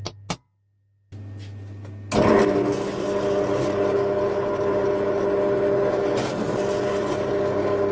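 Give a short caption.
Drill press drilling steel square tubing.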